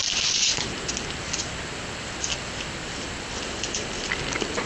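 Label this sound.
trading cards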